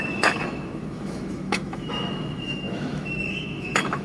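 Porcelain plates knocking and clinking as they are handled, three sharp clinks, over a steady thin high whine.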